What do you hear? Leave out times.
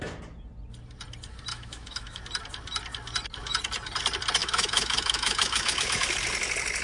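Small motor of a miniature model engine starting with a click.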